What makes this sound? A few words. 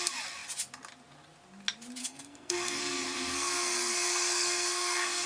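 metal lathe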